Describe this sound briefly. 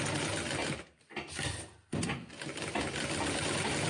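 Sewing machine stitching through cotton fabric in rapid, even needle strokes.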